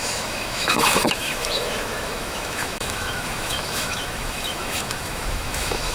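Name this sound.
outdoor ambience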